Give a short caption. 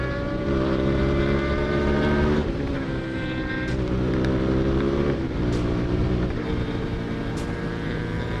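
Hyosung GT650 N's V-twin engine running hard at highway speed, its note climbing steadily and dropping back several times as the revs change.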